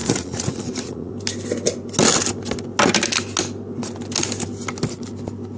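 Packets and jars clattering against a refrigerator's clear plastic shelves and bins as they are rummaged through and one is pulled out, an irregular run of quick clicks and knocks, busiest a little past the middle.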